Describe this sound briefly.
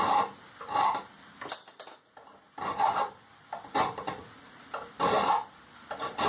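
Round chainsaw file rasping back and forth across forged steel, cutting small grooves into the corners of the piece.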